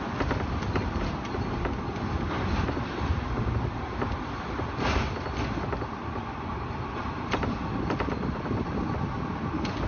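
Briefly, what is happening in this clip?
Hong Kong double-decker electric tram running along street track, heard on board.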